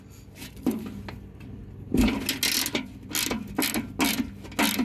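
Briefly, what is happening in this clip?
Socket ratchet clicking as it loosens a rusted lock nut on a steel mower deck.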